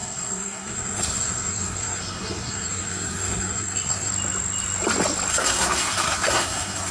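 A distant motor hums low and steady, slowly growing a little louder. A thin high steady whine sits above it, and a few sharp clicks and taps come in the last few seconds as a spinning rod is handled and cast.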